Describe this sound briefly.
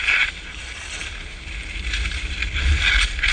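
Skis scraping and hissing over groomed snow, swelling in repeated surges as the skier turns, over a steady low rumble of wind on the microphone.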